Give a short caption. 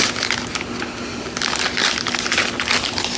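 Small clear plastic bags of diamond-painting drills crinkling faintly as they are handled, in short irregular rustles.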